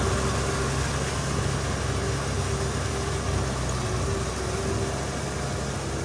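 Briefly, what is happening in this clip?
Kubota tractor's diesel engine running steadily under load as it pulls a rotary tiller through flooded, muddy ground, with the rushing, splashing noise of churned mud and water.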